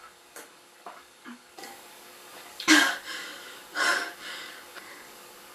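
Mouth sounds of a person drinking from a glass: faint clicks, then two loud, noisy breaths about a second apart.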